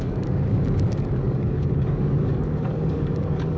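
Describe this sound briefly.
Chevrolet Beat's engine and wet-road tyre noise heard from inside the cabin while driving hard on a wet track: a loud, steady drone with scattered light ticks.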